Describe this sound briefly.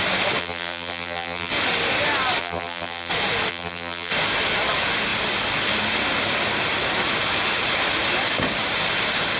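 Large public fountain splashing in a steady rush of falling water, with people talking faintly in the background and a few short sharp clicks.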